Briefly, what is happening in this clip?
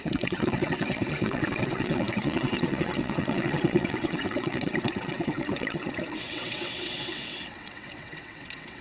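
Scuba regulator breathing underwater.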